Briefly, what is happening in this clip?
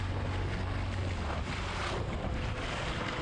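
Outboard motor of a small inflatable boat running under way through rough sea, a steady low hum, with wind rushing over the microphone and water splashing at the hull.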